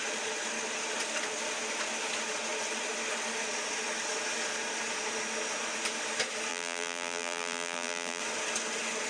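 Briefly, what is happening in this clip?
CNC automatic lathe running, a steady mechanical whir with several fixed tones over the patter of flowing cutting oil, and an occasional sharp click.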